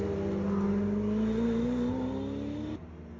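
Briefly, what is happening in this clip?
Supercar engine revving and accelerating, its pitch climbing and dropping through gear changes and swelling and fading as the car passes.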